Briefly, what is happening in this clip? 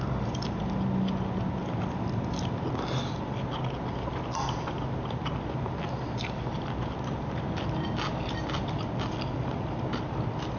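Someone eating from a ceramic bowl with a metal fork: chewing and scattered light clicks of the fork.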